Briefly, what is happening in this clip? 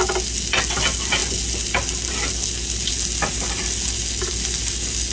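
Thin-sliced beef sizzling steadily on a hot tabletop electric grill plate.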